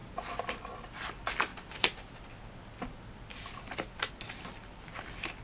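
A tarot deck being shuffled and handled by hand. Irregular sharp card snaps and flicks run throughout, with two brief brushing slides about three and a half and four and a half seconds in.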